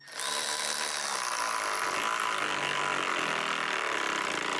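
Milwaukee M12 cordless 3/8-inch ratchet running under load as it drives a long screw down into a wooden beam. It starts a moment in and runs steadily, its motor and gears making a loud whine with a constant high tone.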